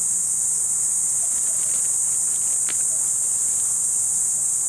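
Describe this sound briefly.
Loud, steady, high-pitched drone of insects in an orchard.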